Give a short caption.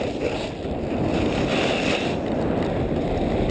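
Strong wind buffeting the microphone of an action camera on a fast snowboard run, mixed with the board sliding and scraping over groomed snow. The rumbling rush swells and eases with the turns.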